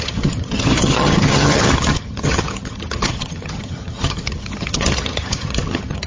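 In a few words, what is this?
wrapping paper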